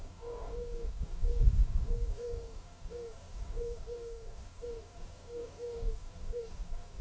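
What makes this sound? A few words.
animal call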